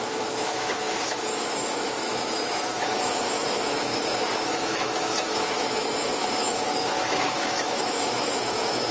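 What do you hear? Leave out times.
Surface grinder's wheel grinding the steel top of a magnetic chuck, a steady hiss over the machine's steady hum, as the table traverses the chuck back and forth under the wheel. It is a light truing pass of about half a thousandth to bring the chuck top flat.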